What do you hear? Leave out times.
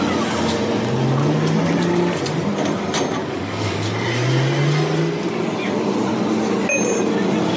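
Scattered light metal clinks and taps from steel parts being handled at a lathe.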